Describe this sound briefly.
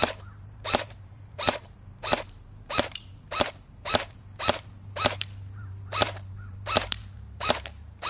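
Colt M16 airsoft rifle firing.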